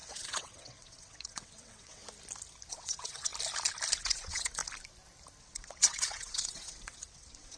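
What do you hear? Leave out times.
Shallow muddy water sloshing, trickling and splashing as it is stirred.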